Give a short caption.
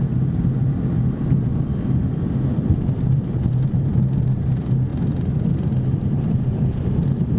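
Steady cabin noise inside an Embraer ERJ-145 regional jet taxiing, with its Rolls-Royce AE 3007 turbofans at idle: an even low rumble with a constant low hum and no rise in power.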